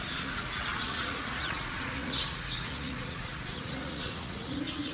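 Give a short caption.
Doves cooing outdoors, a low note repeated over and over in steady series.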